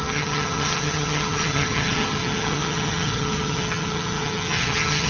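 Steady machine hum with a constant whine over a low rumble, and a few faint metallic ticks.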